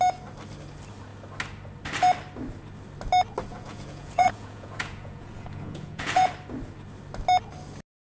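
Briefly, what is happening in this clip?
Shop checkout bar code scanner beeping as items are scanned.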